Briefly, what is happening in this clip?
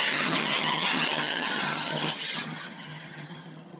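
Arrma Talion 6S RC truggy's brushless electric motor whining and its tyres running on soft dirt.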